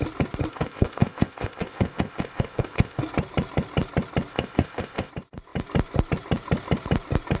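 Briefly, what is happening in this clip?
Lister stationary engine running steadily, a regular even beat of firing strokes.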